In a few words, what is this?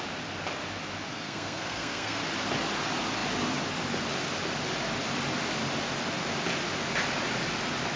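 go-kart engines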